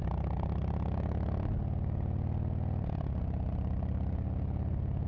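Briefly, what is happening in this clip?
Harley-Davidson Sport Glide's Milwaukee-Eight 107 V-twin under way through Screamin' Eagle Street Cannon mufflers, a deep steady rumble.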